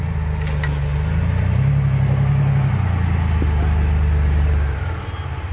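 Off-road vehicle engine running close by with a deep rumble. It pulls harder and louder about two seconds in, eases off near the end, then cuts off suddenly.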